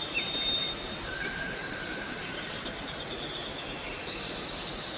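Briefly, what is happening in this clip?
Outdoor ambience of several birds calling.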